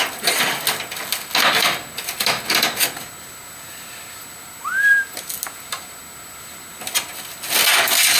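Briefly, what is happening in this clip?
Pliers working chicken wire against foam insulation board: irregular bursts of scraping, crinkling and clicking with quiet pauses between.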